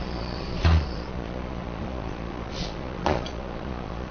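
Two sharp clunks of hand tools or parts being handled, a loud one about a second in and a smaller one a little past three seconds, over a steady low hum.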